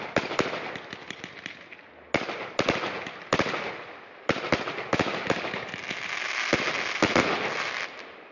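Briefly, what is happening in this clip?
Fireworks display.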